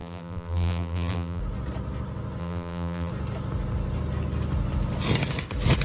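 Impact wrench hammering in short runs near the end, tightening the nuts on the differential case and ring gear, over a steady low hum.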